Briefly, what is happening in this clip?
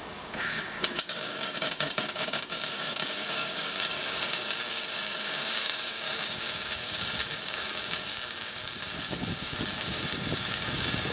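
MIG welding arc from a Parweld XTM 221Di inverter laying a fillet weld on steel with 1 mm wire under mixed shielding gas.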